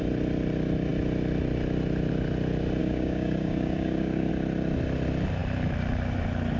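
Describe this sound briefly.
KTM 1290 Super Adventure S's V-twin engine through a Remus 8 exhaust while riding on the road.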